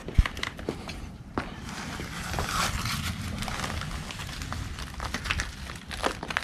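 Newspaper rustling and crinkling as a heavy upturned plastic pier cap mould is lowered onto it and handled, with scattered clicks and taps from the plastic. A single low thump about half a second in.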